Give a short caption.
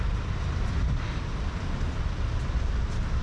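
Outdoor city street ambience: a steady low rumble with an even background hiss, with no single distinct event standing out.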